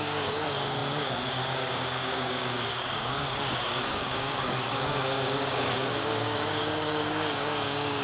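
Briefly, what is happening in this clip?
Syma X8C quadcopter's four motors and propellers whining in flight, heard from a camera on the drone; the pitch wavers up and down as the throttle changes.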